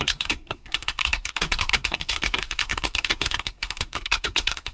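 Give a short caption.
Continuous typing on a Redragon K656 Garen Pro mechanical keyboard with Redragon Purple tactile switches and Top DS keycaps: a steady run of rapid keystroke clacks.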